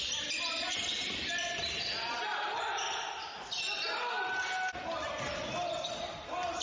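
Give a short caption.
Basketball game in a gymnasium: the ball bouncing on the hardwood court, with frequent short knocks and indistinct voices calling out, all echoing in the large hall.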